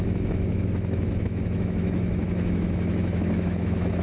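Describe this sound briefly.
Autogyro's engine and propeller running steadily through a landing approach, with wind rushing over the microphone in the open cockpit.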